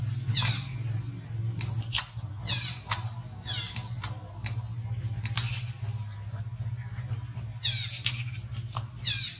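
Baby macaques squealing: about six high-pitched cries that each fall in pitch, with short sharp squeaks between them. A steady low hum runs underneath.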